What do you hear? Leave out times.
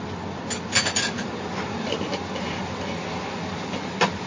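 Metal spoon clinking against a wok as curry paste is spooned and tapped off into it.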